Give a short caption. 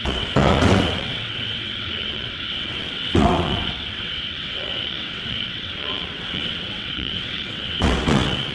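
Boxing gloves landing in sparring: several sharp smacks and thuds spread out.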